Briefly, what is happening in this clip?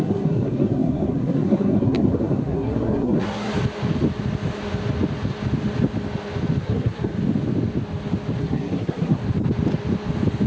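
Wind rushing over a camcorder microphone on a fast-running motor cruiser, over the steady drone of its twin Volvo Penta 4.3-litre V6 petrol engines at speed.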